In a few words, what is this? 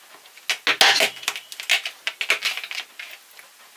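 leather stamping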